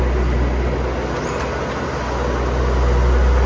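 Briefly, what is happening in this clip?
MAN TGX truck's diesel engine running steadily with a low hum.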